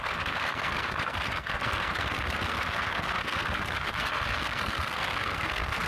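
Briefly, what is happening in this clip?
Motorboat running at high speed: a steady rushing noise with a low rumble underneath.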